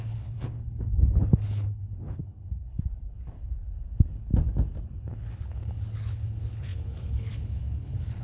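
Handling noise from a handheld camera moving about inside a car's cabin: a steady low hum with rumbling bumps and a few sharp knocks, the sharpest about four seconds in.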